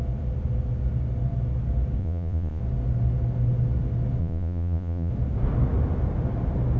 Soundscapes > Indoors
Ambiance - Bunker (Roomtone) - Loop.